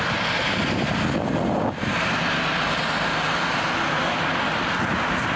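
Steady outdoor city noise: a rumble of distant traffic with wind on the microphone, dipping briefly about one and a half seconds in.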